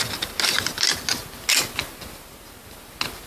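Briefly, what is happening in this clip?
Wooden popsicle sticks and a hot glue gun being handled.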